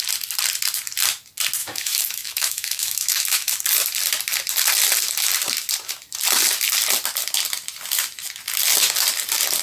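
Plastic packaging of a diamond painting kit crinkling and rustling as it is handled, in an irregular run of crackles.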